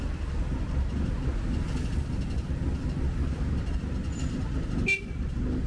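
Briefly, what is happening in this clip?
Steady low rumble of engine and road noise heard while riding in a songthaew, a pickup-truck taxi, with passing traffic around it.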